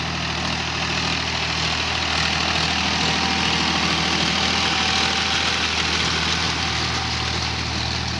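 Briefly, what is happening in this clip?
Mahindra 275 DI tractor's three-cylinder diesel engine running steadily as it puddles a flooded paddy field, with the churn of mud and water under the wheels and implement.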